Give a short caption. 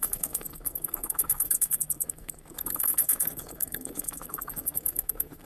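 Bats chattering.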